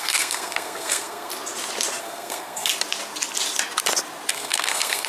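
Handling noise: light crinkling and scattered small clicks at close range, busiest about three and a half to four and a half seconds in.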